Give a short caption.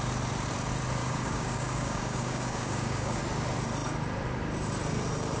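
City street road works: a steady low engine hum under a constant wash of traffic noise.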